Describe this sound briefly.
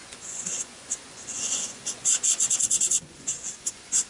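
Art marker tips stroking across paper in quick runs of short, scratchy strokes, with short pauses between the runs.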